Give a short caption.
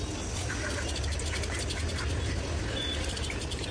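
Small kitchen knife slicing through peeled raw potato held in the hand.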